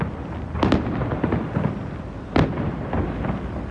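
Aerial fireworks shells bursting overhead: a run of sharp bangs and crackles, the loudest about a second in and again past halfway, over a steady low rumble.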